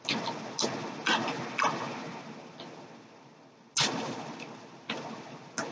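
Close-up mouth sounds of chewing sugar-coated peach gummy rings: sharp wet smacks and clicks, four about half a second apart, then three more after a short pause.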